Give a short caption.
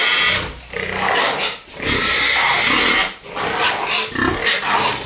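Domestic pigs squealing loudly.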